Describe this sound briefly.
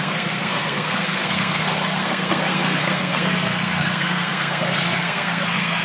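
Steady outdoor background noise of distant road traffic.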